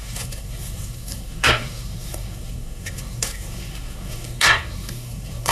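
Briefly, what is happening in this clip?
A deck of tarot cards shuffled by hand: sharp taps and slaps of the cards.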